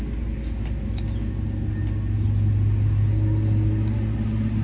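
A steady low hum or drone that swells a little about two seconds in.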